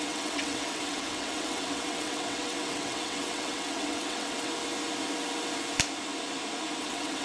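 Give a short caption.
TIG welding arc from a FoxWeld UNO TIG 200 DC inverter, set to about 100 A DC, burning steadily on steel with a steady hiss and a faint whine.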